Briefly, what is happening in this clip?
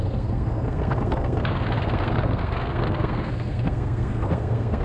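A boat's motor running steadily underway, a constant low hum, with heavy wind buffeting on the microphone.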